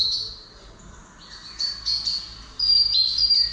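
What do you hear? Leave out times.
Birds chirping and singing, a quick run of short high notes one after another.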